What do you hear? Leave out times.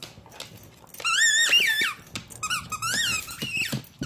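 Squeaker inside a plush reindeer dog toy squeaking as a Dalmatian bites down on it.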